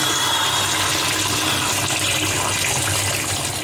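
Chicken and chickpea masala gravy bubbling and sizzling in a kadhai while a steel spatula stirs it, a steady wet hiss.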